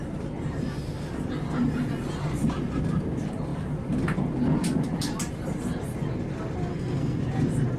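Steady low rumble inside a moving Class 171 Turbostar diesel multiple unit, from its underfloor diesel engines and wheels on the rails. There are a few sharp clicks and rattles about three and a half to five seconds in.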